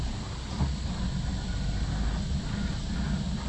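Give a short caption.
Safari jeep engine running with a steady low rumble, heard from inside the open vehicle.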